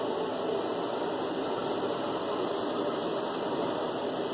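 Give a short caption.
Steady air-conditioner noise, an even rush that does not change.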